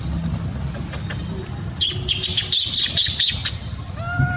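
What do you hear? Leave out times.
Monkeys calling.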